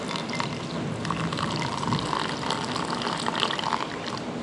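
Hot water being poured into a ceramic bowl of green fermented glutinous rice (tape ketan), filling the bowl.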